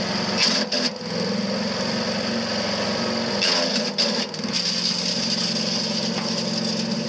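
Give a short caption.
Harbor Freight Predator 212cc (6.5 hp) single-cylinder four-stroke engine running a chipper shredder at a steady speed, a low hum with a steady high whine over it. Dry leaves are pushed into the hopper.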